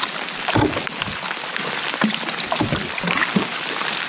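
Canoe paddling: paddles dipping and water swishing along the hull, with a few low swells and scattered light ticks.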